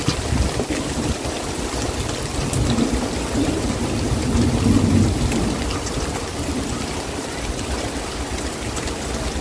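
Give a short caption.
Distant thunder rumbling in low, rolling swells over steady rain.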